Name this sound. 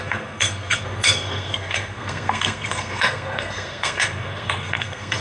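spoon stirring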